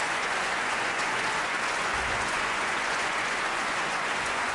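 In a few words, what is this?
audience applause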